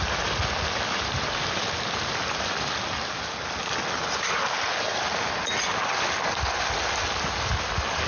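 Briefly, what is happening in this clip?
Perforated metal ladle scraping and clinking against a metal kadai as the goat head curry is stirred.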